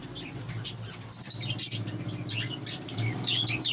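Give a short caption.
Budgerigars chirping and squawking in rapid, overlapping short calls, over a low steady hum.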